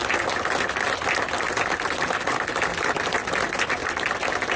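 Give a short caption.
Large audience applauding: many hands clapping together in a dense, steady mass.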